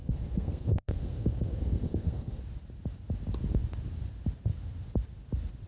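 Low rumbling with irregular soft thumps throughout, and one loud, sharp knock about half a second in.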